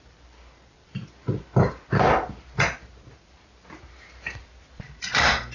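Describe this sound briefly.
A run of sharp clicks and knocks from fittings and hardware handled during wiring work.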